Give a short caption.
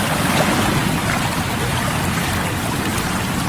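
Gentle sea waves washing onto the shore.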